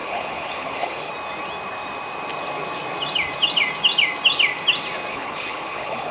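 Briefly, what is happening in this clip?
A steady high insect drone runs throughout.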